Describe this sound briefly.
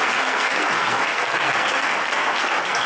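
Audience applauding.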